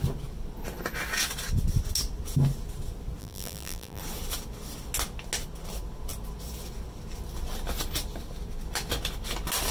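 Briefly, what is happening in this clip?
Hands handling and unwrapping a sparkly plastic toy wrapper and a folded paper leaflet.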